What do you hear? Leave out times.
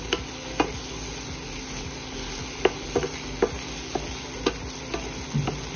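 Onion, tomato and chilli base sizzling in a nonstick frying pan as a wooden spatula stirs it, with irregular clicks and taps of the spatula against the pan.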